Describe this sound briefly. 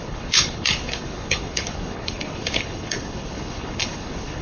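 Plastic clicks and light taps as felt-tip pens are capped, uncapped and swapped.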